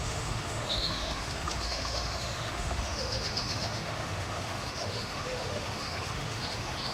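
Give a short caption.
Small birds chirping in short scattered calls over a steady rushing noise like a stream.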